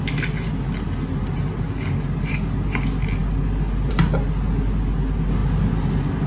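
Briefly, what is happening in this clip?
Oil heating in a nonstick wok on an electric stove over a steady low hum, with faint scattered ticks.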